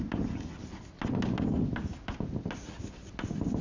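Chalk writing on a blackboard: an irregular run of sharp taps and short scratches as words are written out.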